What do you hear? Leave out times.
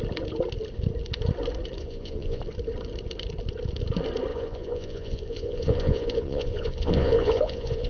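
Water heard by a camera held underwater: a continuous muffled sloshing and bubbling that swells and ebbs unevenly.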